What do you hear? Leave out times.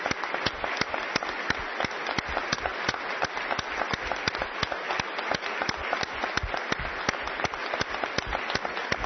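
Many people applauding together, a dense, steady ovation of clapping hands that holds at an even level throughout.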